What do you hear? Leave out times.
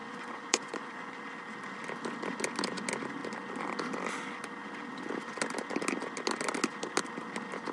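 Fingers typing on a computer keyboard: quick, irregular key clicks in short runs with brief pauses.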